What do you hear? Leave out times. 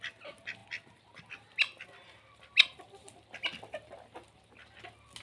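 Free-range hens clucking and calling while feeding on chopped greens.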